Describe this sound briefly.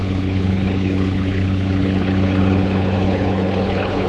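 Mainline diesel-electric locomotive working hard under load as it approaches.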